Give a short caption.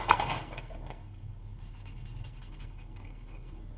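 Small repair tools scratching and clicking against the opened metal frame and battery of a Sony Xperia Z3 Compact.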